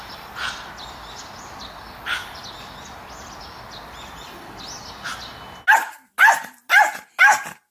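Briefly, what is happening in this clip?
Small Yorkshire terrier barking over and over.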